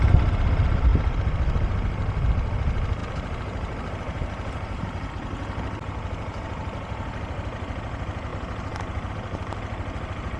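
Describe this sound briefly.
A vehicle on the move.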